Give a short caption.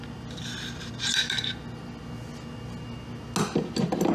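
Irregular metallic clicks, scrapes and clinks of a SIG Sauer M400 AR-15's parts being handled: the charging handle slid out of the upper receiver and pieces moved on the tabletop.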